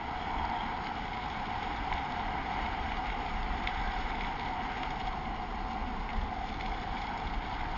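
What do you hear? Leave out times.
Bicycle tyres rolling over a crushed-gravel trail, a steady rumble mixed with wind noise on the camera.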